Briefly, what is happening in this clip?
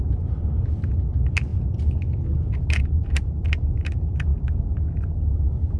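Steady low road rumble inside a moving car, with scattered light clicks and taps of small plastic makeup jars and compacts being handled.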